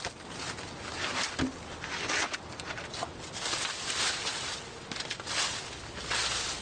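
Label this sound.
dry leaves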